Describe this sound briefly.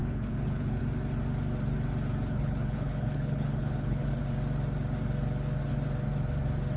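Forklift engine running steadily as the mast holds a pallet raised high.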